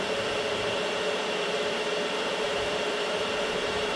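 Steady whirring hiss of a 3D printer's cooling fans running while the hotend preheats for extrusion, with a faint steady hum under it.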